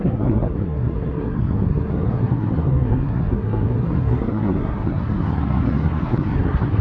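Steady, distant jet rumble from the Snowbirds' formation of CT-114 Tutor jets passing overhead, mixed with wind buffeting the microphone.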